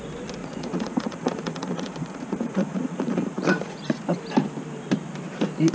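Irregular plastic clicks and knocks as an electric-car charging cable and its connector are handled at a wall-mounted charging station, with two louder knocks about three and a half and four and a half seconds in.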